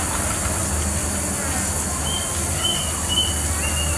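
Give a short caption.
Steady high buzzing of insects.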